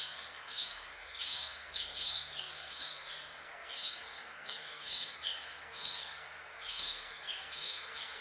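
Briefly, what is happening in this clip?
Sparrow chirping.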